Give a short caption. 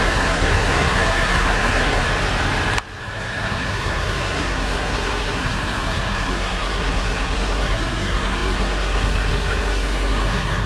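Mercedes-Benz G500's 5.0-litre V8 engine idling steadily.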